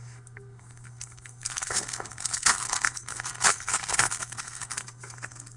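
A trading-card pack wrapper being torn open and crinkled in the hands: a dense run of crinkling and tearing starts about two seconds in and lasts some three seconds.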